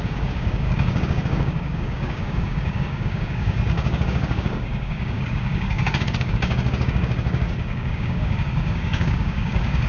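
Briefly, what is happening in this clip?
Rental kart's engine heard from on board.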